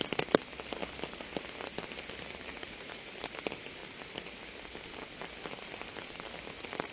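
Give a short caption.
Steady rain falling, with many separate drops ticking on a hard surface.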